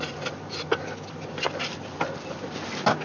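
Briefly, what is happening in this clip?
Thermomix spatula scraping and knocking against the stainless-steel Thermomix mixing bowl as sticky bread dough is scraped out onto baking paper: scattered soft clicks and taps.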